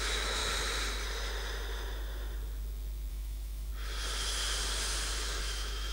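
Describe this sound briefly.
Slow, heavy sleep breathing.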